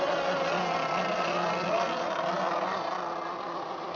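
Radio-controlled racing boats' motors whining at high revs across the water, the pitch wavering as they run, fading slightly near the end.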